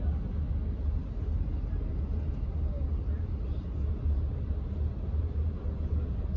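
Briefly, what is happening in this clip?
Steady low road and engine rumble inside a moving vehicle's cabin as it drives along city streets and over a bridge.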